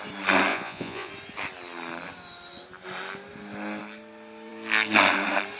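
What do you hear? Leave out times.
Align T-Rex 450L Dominator electric RC helicopter flying hard aerobatics: its brushless motor and rotor whine keeps rising and falling in pitch as the blades load and unload through the manoeuvres.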